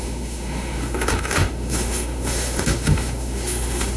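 Plastic clicks and taps from handling a Swiffer WetJet mop: a handful of sharp, irregularly spaced clicks over a low background.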